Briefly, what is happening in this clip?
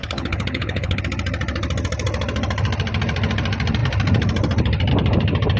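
Wooden motorboat's engine running steadily at an even speed.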